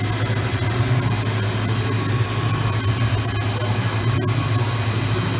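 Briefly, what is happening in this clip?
OKK VM-5 II CNC vertical machining center running under power with a steady low hum.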